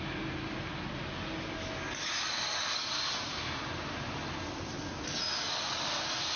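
Hypertherm HPR260XD plasma torch cutting 3 mm plate in two short bursts, about two seconds in and again about five seconds in: a loud hiss with a high whine, each lasting a second or so. Between the cuts a steady low machine hum.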